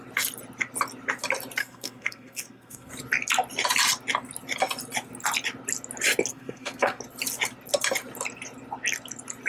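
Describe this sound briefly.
Close-miked eating of abalone jajang noodles: wet chewing and mouth clicks, irregular and many, with light taps of chopsticks picking food from the grill pan.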